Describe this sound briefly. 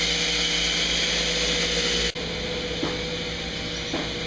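Sawmill machinery running steadily, with a constant hum under a strong high hiss.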